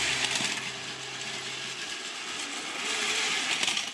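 Battery-powered Plarail toy shinkansen trains, an N700A and an N700 Mizuho/Sakura, whirring along plastic track with their small motors and gears running. The noise drops away about four seconds in as the trains are stopped.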